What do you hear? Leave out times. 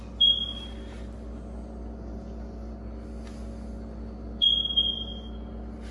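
Control panel of a new French-door refrigerator's ice and water dispenser beeping as its buttons are pressed.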